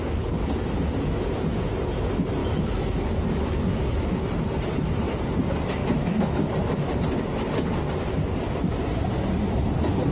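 New York City subway train running along the track, heard from inside the car: a steady noise of wheels on rails and the moving car.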